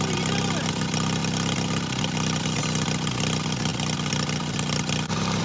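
Turbocharged Briggs & Stratton engine of a John Deere lawn tractor idling steadily.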